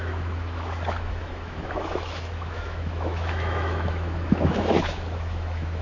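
Shallow river water running, with irregular splashes from a wild brown trout thrashing in a landing net held in the water; the biggest splash comes about four and a half seconds in. A steady low hum runs underneath.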